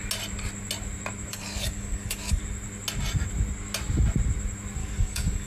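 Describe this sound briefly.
Irregular sharp clicks and clinks of kitchenware being handled, coming in small clusters, over a steady faint hum.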